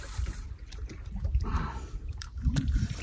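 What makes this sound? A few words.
wind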